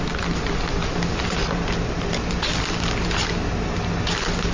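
Plastic zip-top bag crinkling as floured tortilla strips are pulled out and dropped into broth in a stainless pot, with scattered light rustles and taps from the spoon stirring them. A low steady hum runs underneath.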